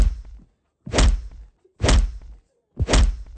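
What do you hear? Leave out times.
A fist pounding down close to the phone's microphone.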